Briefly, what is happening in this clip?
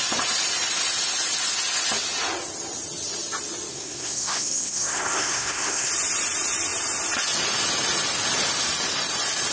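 Plasma cutter cutting steel: a loud, steady hiss of the air arc.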